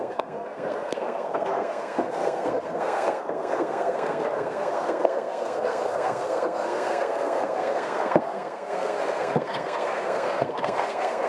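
Interior house fire burning: a steady rushing noise with many sharp crackles and pops throughout.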